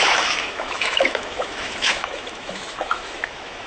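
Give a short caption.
River water splashing and trickling.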